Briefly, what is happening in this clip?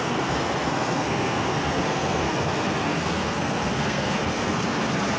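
Creek water rushing steadily over small rocky cascades and across a flooded rock walkway.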